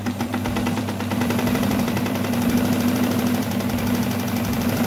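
Necchi sewing machine run by its electric motor: a steady hum with a fast, even mechanical clatter, getting louder about a second in. A rag with polishing paste is held against the spinning handwheel, so the motor is driving the wheel to polish it.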